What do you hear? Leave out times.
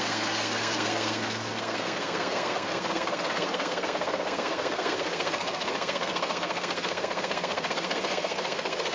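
Gandini Chipper Energy drum wood chipper running under load as branches and small trunks are fed into its drum, giving a loud, continuous, dense chipping noise.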